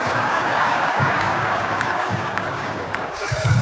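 Congregation laughing together, the laughter swelling in the first second and then easing, with a few sharp claps scattered through it.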